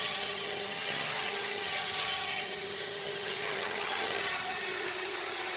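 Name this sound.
helicopter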